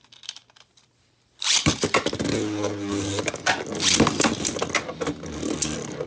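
After a quiet moment, two Beyblade Burst spinning tops are launched into a plastic stadium about a second in, then spin and clash, with a steady whirring and many sharp clicks of their hits.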